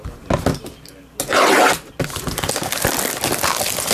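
Cellophane shrink wrap being torn off a sealed trading-card box: a few light knocks as the box is handled, one loud rip about one and a half seconds in, then continued crinkling of the wrapper.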